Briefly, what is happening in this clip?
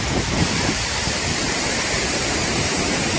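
Marmala Waterfalls plunging onto boulders close by: a steady rush of falling water.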